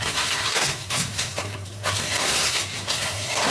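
Bubble wrap and cardboard packaging torn open by hand: crinkling and rustling, with two louder rips, about half a second in and near the end.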